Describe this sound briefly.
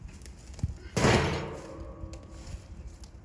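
Council Tool pickaroon's steel head struck into logs.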